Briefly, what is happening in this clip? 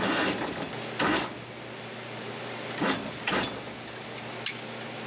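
The 1948 Chevy 3100's 216 inline-six is cranked over on the starter with the distributor cap off, turning over in an even rhythm without firing while the ignition points are checked.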